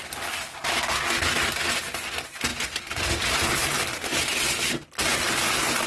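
Sheet of baking paper crinkling and rustling as it is handled and folded around a fish parcel, breaking off briefly near the end.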